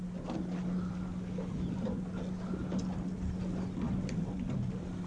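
Boat engine running steadily, a constant low hum, with wind on the microphone.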